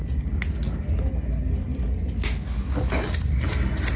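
Steel nail nippers clipping through an overgrown toenail: one sharp snap about two and a half seconds in, with a few fainter clicks before and after it.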